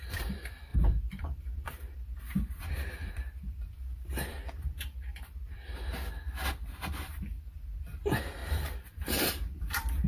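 Small metal hand tool clicking and scraping against a metal hose clamp, with one thump about half a second in. Soft breathing close to the microphone comes and goes.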